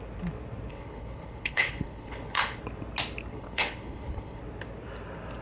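Plastic joints and parts of a Tobot AirHyde transforming toy clicking as they are turned and snapped into place: four sharp clicks about half a second apart, with a few fainter ticks.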